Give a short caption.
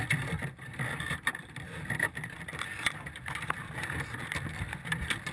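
Loud rumbling and knocking as a camera fixed in a crab pot goes into the water.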